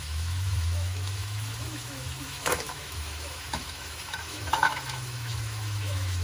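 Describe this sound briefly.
Whole blue crabs sizzling in butter and garlic in a large stainless steel pot, with frequent knocks and clatter of the shells against the metal as they are stirred and turned.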